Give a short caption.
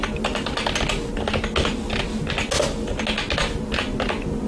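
Computer keyboard being typed on: a faint, irregular run of key clicks, a few strokes louder than the rest.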